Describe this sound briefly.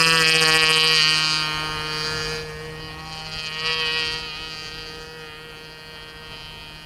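Evolution gas (petrol) engine of a radio-controlled model airplane droning in flight.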